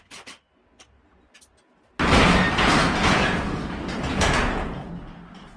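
Sectional overhead garage door opening: a few light clicks, then about two seconds in a sudden loud rolling noise that fades away over the next few seconds.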